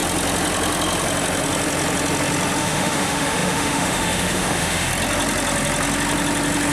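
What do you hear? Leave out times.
TAFE 5900 DI tractor's diesel engine running steadily and loud while it pulls a rotary tiller through wet paddy mud.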